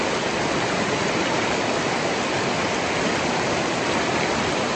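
Steady, even rushing noise with no distinct events standing out.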